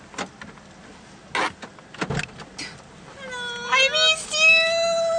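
A few clicks and a low thump inside a car as the door locks are checked. In the second half a woman's voice rises into a high, drawn-out sung note.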